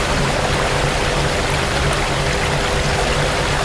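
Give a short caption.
Steady rain noise, an even unbroken hiss.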